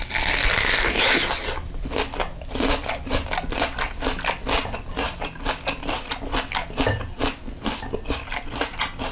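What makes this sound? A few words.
chewing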